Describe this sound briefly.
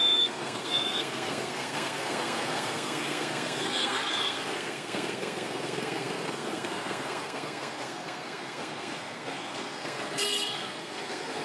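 Dense city traffic at a busy intersection, mostly motorbikes and scooters with some cars running past without a break.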